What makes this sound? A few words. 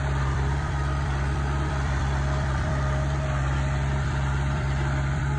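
diesel engine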